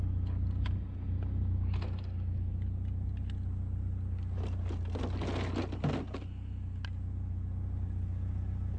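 Metal and plastic junk knocking and clattering as it is rummaged through and pulled out of a bucket of scrap, with the busiest clatter between about five and six and a half seconds in. Under it runs the steady low hum of an idling vehicle engine.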